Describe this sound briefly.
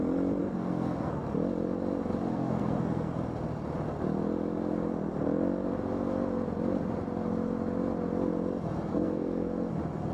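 Dirt bike engine running on a trail ride, its pitch rising and falling again and again as the throttle opens and closes.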